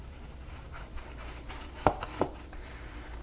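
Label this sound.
paintbrush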